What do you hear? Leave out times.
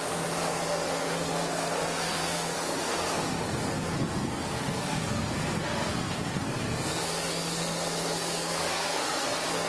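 Water rushing in the wake of a 64-foot Queenship motor yacht underway.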